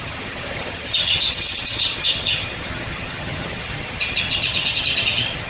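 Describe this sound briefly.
A kapas tembak songbird singing rapid chattering trills.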